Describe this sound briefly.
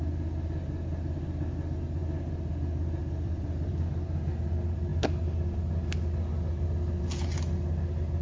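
A steady low hum runs without change.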